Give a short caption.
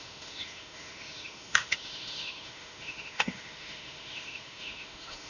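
Forest birds chirping and trilling.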